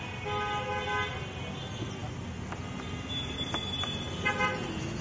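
Vehicle horns honking in street traffic: one toot just after the start, a longer one around half a second in, and short repeated toots near the end, the loudest of them, over a steady low traffic din.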